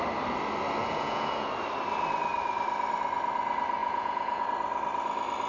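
Small electric motors of radio-controlled model trucks whining. A steady whine grows stronger about one and a half seconds in, and a second, higher whine slowly falls in pitch.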